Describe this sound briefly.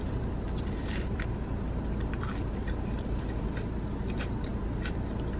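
A person biting into and chewing a mouthful of soft-bread sub sandwich, with faint scattered mouth clicks over a steady low hum.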